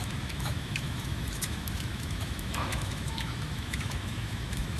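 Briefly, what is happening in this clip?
Small grilled crab shells being cracked by hand and crunched while eaten: scattered small cracks and clicks.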